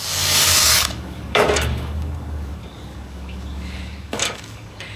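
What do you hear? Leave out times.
Cordless drill run in two short bursts into wood.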